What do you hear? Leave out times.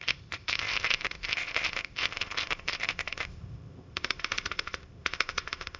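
Typing on a Yunzii AL75 aluminium keyboard: rapid runs of key clacks broken by short pauses. The keyboard has factory-lubed Yunzii Cocoa Cream V2 linear switches and doubleshot PBT keycaps on a gasket-mounted polycarbonate plate, with only case and plate foam fitted (no PE foam or PET switch film). It sounds clean and clacky.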